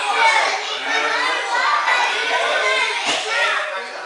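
Young children chattering and calling out as they play, mixed with adult voices.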